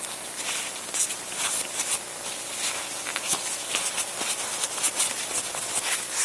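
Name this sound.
wiping cloth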